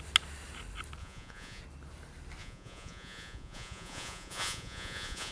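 Footsteps and scuffs on a gritty concrete floor, with one sharp click about half a second in and a steady low rumble underneath.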